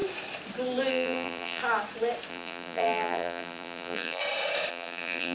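A woman's voice in short phrases with no clear words, then about a second of rustling near the end.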